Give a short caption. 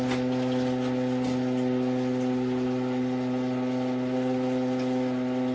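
Toilet cistern ball cock (float-operated fill valve) droning a steady low-pitched hum with a hiss of water as the cistern fills: the faulty valve's noise, like a hover raft starting up.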